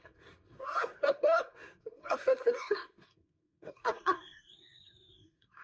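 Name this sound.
laughter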